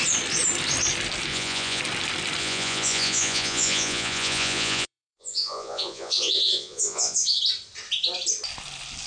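Small birds chirping in short repeated calls over a steady hiss from the simmering pan. About halfway through the sound cuts out for a moment, then returns with denser, louder chirping.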